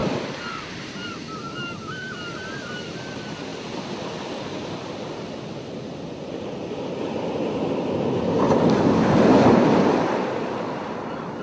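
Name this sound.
ocean waves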